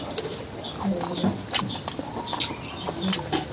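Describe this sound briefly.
Eating by hand from a metal bowl: fingers squishing and mixing a wet mash of rice, with chewing and lip smacks. It comes through as a faint, irregular string of wet clicks and smacks.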